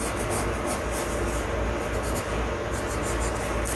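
Pencil scratching on paper in short sketching strokes, in a few separate runs of lines.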